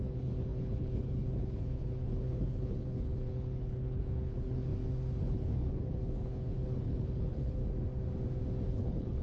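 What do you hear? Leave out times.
Motorcycle engine running at a steady speed, a constant hum that holds one pitch, under a dense rumble of road and wind noise.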